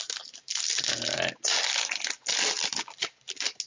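A foil trading-card pack wrapper being torn open and crinkled by hand, in a run of crackly rustling and ripping bursts, loudest in the middle.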